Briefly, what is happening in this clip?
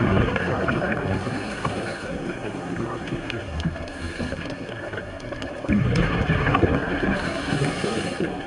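Scuba diver's exhaled bubbles from a regulator, heard underwater.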